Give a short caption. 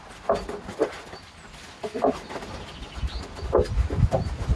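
Paintbrush knocking and dabbing against scorched wooden boards while working in a finish: about a dozen short, irregular taps.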